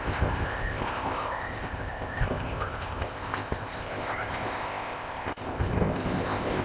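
Wind buffeting the microphone over choppy sea water washing at the shoreline, a steady rushing noise.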